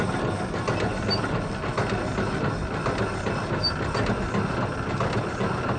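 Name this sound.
car engine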